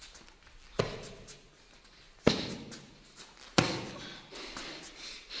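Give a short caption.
Padded boxing gloves landing body punches on a person's torso.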